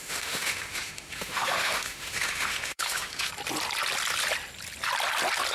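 Water sloshing and trickling as oranges are stirred and rinsed by hand in a wicker basket dipped in a stream, in uneven splashy bursts. After a break about three seconds in, more bursts of noisy rustling follow.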